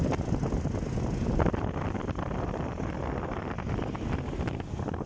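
Wind buffeting the microphone during a ride on a moving vehicle, with the vehicle's running noise underneath as a steady, uneven rumble.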